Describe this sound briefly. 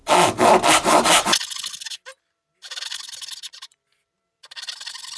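Dovetail saw cutting into a wooden board.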